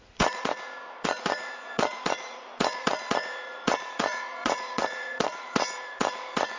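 Compact Glock pistol fired rapidly, about twenty shots in quick runs that stop shortly before the end, with a metallic ringing that hangs between the shots.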